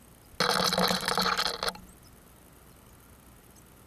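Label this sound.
bird at feeder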